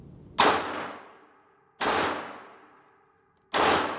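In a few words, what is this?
pistol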